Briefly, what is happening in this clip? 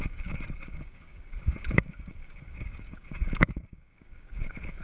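Mountain bike ridden over a bumpy dirt singletrack: tyres rolling on dirt, with the frame and handlebar rattling and knocking over bumps and roots, heard through a handlebar-mounted camera.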